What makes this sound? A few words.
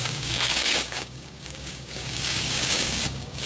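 plastic wrapping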